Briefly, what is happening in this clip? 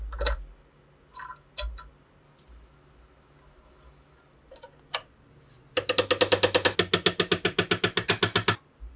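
Metal clicks and taps as a rusty SVT-40 trigger group is worked apart with pliers.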